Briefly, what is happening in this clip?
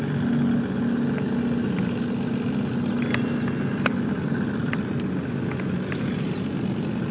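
An engine running steadily, with a constant low hum.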